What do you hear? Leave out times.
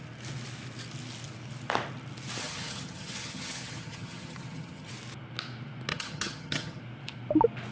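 Thin plastic takeout bag rustling and crinkling as plastic soup containers are unpacked and their lids handled.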